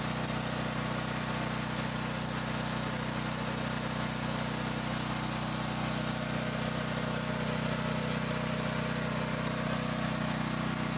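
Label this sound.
generator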